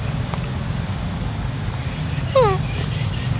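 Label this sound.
animal call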